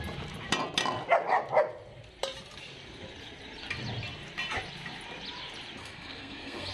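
A metal scraper clinks and scrapes against a steel dog bowl as food is served out. About a second in, a dog gives a quick run of about three barks, and there are a few shorter dog sounds later on.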